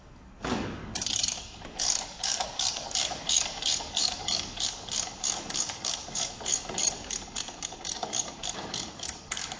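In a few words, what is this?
ratchet wrench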